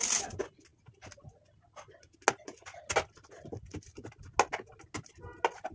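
A large metal spoon stirring instant noodles in a shallow steel pan, with scattered clicks and scrapes of spoon on pan. A loud hiss cuts off about half a second in.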